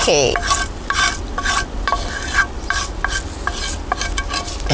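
Hot tempering of mustard seeds, cumin and curry leaves in oil sizzling as it is scraped out of a pan onto a chutney, with irregular scraping and tapping of the spatula against the pan.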